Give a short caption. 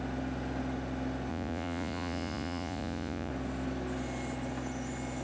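John Deere 2025R compact tractor's three-cylinder diesel engine running steadily while it powers the 270A backhoe digging a hole in soil, with a few sharp knocks as the bucket works.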